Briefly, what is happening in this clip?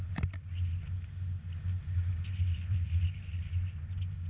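Steady low rumble of an action camera travelling along a road, the wind and travel noise of the moving ride.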